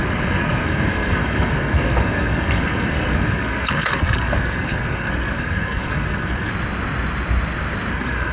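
Steady low rumble of wind on an outdoor camera microphone, with a short burst of sharp clicks about three and a half seconds in and scattered faint high ticks after it.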